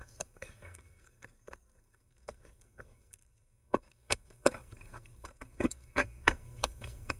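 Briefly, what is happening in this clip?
Scattered sharp clicks and taps of a Phillips screwdriver and small loose screws against a laptop's plastic bottom cover while the cover's screws are being removed.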